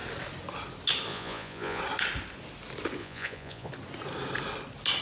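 Close-up mouth sounds of someone biting and sucking on a fresh lemon wedge. There are two sharp, wet slurps about a second apart early on, quieter mouth noise in between, and a cluster of louder smacks near the end.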